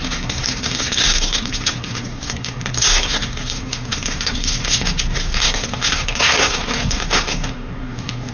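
Foil wrapper of a 2021 Panini Limited football card pack crinkling as it is handled and torn open, with the loudest crackle about three seconds in.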